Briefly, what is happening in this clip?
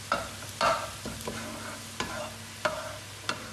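Sliced onions frying in hot oil and ghee, frying to brown, while a plastic spatula stirs them and scrapes and taps against the coated pot. The taps are irregular.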